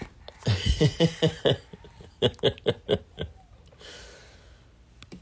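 Laughter in two runs of short, quick ha-ha bursts, the first about half a second in and the second near the middle.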